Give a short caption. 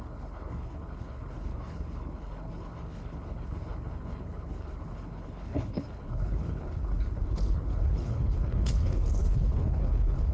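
A car's engine idling, heard from inside the cabin as a steady low hum while the car waits at a stop.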